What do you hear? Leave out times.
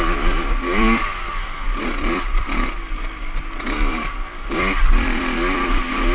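Enduro dirt bike engine revving up and down continuously while being ridden over a rough trail.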